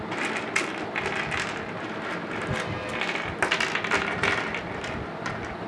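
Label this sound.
plastic blocks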